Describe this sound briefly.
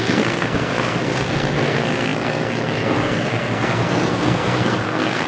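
Several racing motorcycle engines running hard as a group of bikes goes through a corner, their pitches overlapping and rising and falling as they pass.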